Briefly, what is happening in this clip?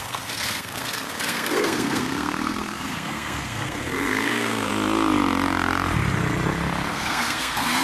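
Enduro dirt bike engines revving hard off-road, the pitch climbing and dropping again and again as the throttle is worked, with more than one bike heard at times.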